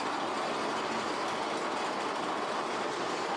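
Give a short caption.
Big Thunder Mountain Railroad mine-train roller coaster running on its track.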